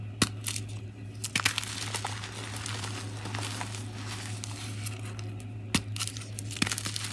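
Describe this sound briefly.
Hands squeezing and crushing a heart-shaped block of pressed powder in loose powder: continuous soft crunching and crumbling, broken by occasional sharp cracks as the block splits into chunks. A steady low hum runs underneath.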